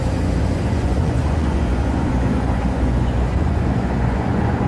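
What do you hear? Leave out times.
Street traffic.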